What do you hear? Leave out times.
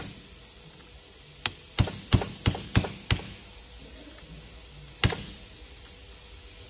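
Ball-peen hammer striking a roll pin punch, driving a long roll pin into a Detroit Diesel 6V92 turbo boost modulator.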